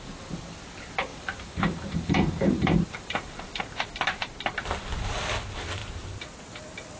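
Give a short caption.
Hand lever grease gun being pumped into a grease fitting on a combine harvester.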